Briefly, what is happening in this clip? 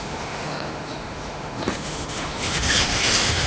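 Fishing pole being shipped out, a faint scraping rasp as the pole sections slide and rub through the hands.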